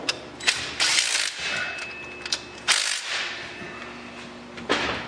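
Ratchet wrench clicking through several uneven strokes as a bolt on an ATV's front brake is tightened.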